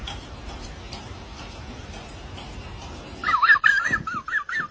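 A cat making a rapid, warbling, gobble-like trill of chirps, starting about three and a half seconds in after faint room noise.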